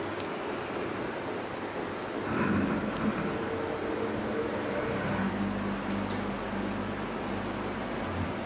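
Steady background noise like distant traffic or wind, swelling briefly about two and a half seconds in, then joined by a low droning hum that fades out near the end.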